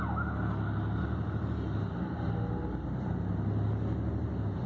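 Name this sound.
siren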